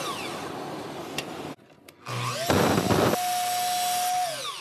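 Festool Kapex sliding miter saw cutting wood. The motor winds down from one cut, then about two and a half seconds in it starts again with a rising whine. The blade cuts through the wood for under a second, the whine holds steady, and it falls away near the end as the blade spins down.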